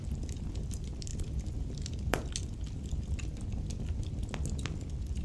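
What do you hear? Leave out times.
Wood logs burning in an open fireplace.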